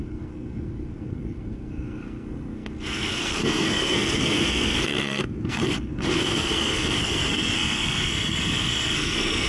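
Cordless drill running a hole saw, cutting through the RV's exterior side wall. It starts about a third of the way in with a steady high grinding whine, stops briefly twice near the middle, then cuts steadily again; a low rumble lies under it throughout.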